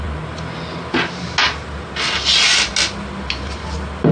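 Metal mini lathe chuck body handled with a screwdriver: a few light clicks and a short scrape, then two heavy thumps near the end as the chuck body is set down on a wooden workbench. A steady low hum underlies it all.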